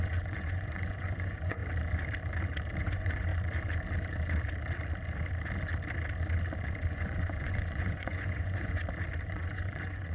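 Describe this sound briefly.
Wind rushing over a bike-mounted GoPro's microphone as a bicycle coasts fast down a paved road, a steady loud rumble with a few faint ticks from road bumps.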